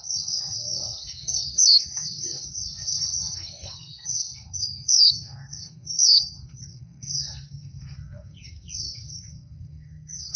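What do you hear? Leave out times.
Female pleci (white-eye, Zosterops) calling.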